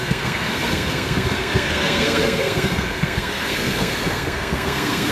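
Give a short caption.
ChS7 electric locomotive passing close.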